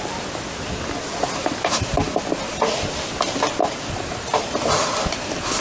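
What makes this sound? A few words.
play dough handling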